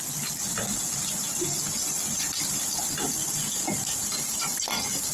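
Chicken pieces deep-frying in oil in an aluminium kadai, a steady sizzle, with a perforated metal skimmer scraping and clinking against the pan as the fried pieces are scooped out. One louder metal knock about four and a half seconds in.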